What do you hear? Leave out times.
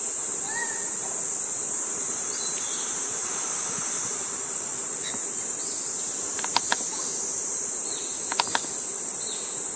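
Steady high-pitched drone of an insect chorus, with a handful of sharp clicks and a few faint short chirps scattered through it.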